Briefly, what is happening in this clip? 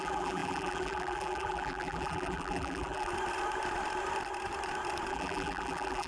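Traxxas Slash Ultimate RC truck driving: the brushless electric motor and geared drivetrain whine steadily over tyre noise and chassis rattle.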